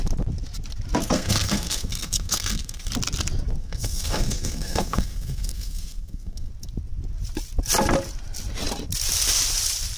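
Irregular crackling and rustling from a handheld phone microphone being moved over a wood heap of dry grass and leaves, over a steady low rumble. A louder hiss swells about nine seconds in.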